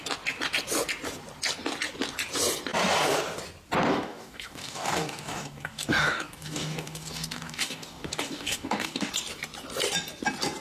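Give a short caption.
Two people eating braised chicken at close range: wet chewing and lip-smacking, many quick clicks and smacks in a row, with chopsticks and dishes clinking now and then.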